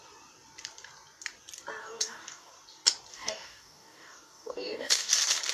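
Plastic wrapping on a bar of soap being handled and opened: scattered small clicks and rustles, then a dense stretch of crinkling and tearing plastic from about five seconds in.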